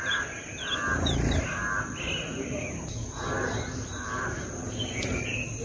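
Birds calling: several runs of short, harsh, raspy calls, with higher chirps between them, over a steady thin high-pitched tone. A low rumble about one and a half seconds in.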